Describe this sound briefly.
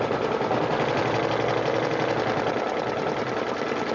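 Brother Luminaire XP2 computerized embroidery machine stitching: the needle clatters in a rapid, even rattle as it sews a tack-down line securing the fabric to the stabilizer.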